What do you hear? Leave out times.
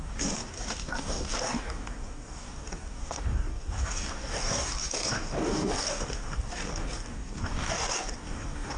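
Scattered sharp metal clicks from setting tongs working the springs of a 330 body-grip trap.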